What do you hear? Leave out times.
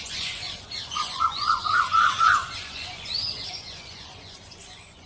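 A flock of small birds chattering and squawking.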